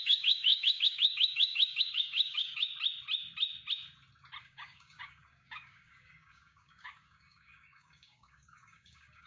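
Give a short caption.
A caged olive-winged bulbul (merbah belukar) singing in quick chattering phrases.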